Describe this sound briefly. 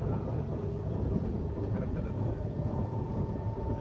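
Kawasaki C151 metro train running on the line, heard from inside the carriage.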